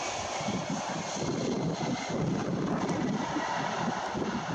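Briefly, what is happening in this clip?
Airbus A320-family jet airliner's engines during landing and rollout.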